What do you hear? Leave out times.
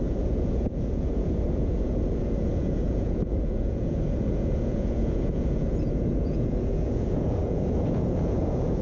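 Can-Am Maverick X3 Turbo RR side-by-side's turbocharged three-cylinder engine running under way, its pitch rising and falling as the speed changes, over a steady low rumble.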